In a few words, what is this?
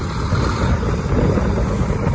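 wind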